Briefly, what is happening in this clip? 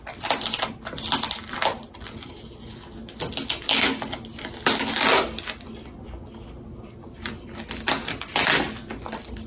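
Plant packaging being opened by hand.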